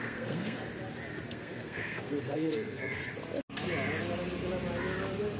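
Crows cawing several times, roughly a second apart, over a murmur of voices.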